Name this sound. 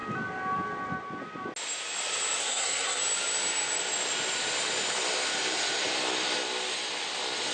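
ambulance siren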